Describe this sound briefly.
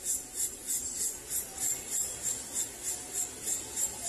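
Hand filing of a small piece of gold jewellery.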